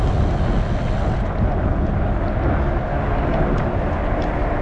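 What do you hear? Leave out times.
Wind buffeting the microphone with a steady low rumble while riding a Trek Farley 9.6 fat bike, over an even hum that fits its wide knobby tyres rolling on pavement.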